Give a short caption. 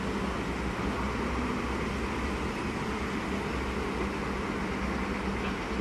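Diesel engines of a dump truck and a small crawler bulldozer running steadily.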